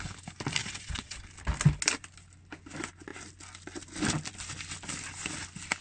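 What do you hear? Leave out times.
Plastic wrapping being torn off a cardboard box and crinkled, with scraping and handling as the lid is opened, in irregular rustles and crackles.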